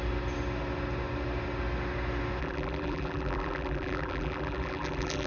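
Steady low machine hum with a few fixed tones, and a short hiss near the end.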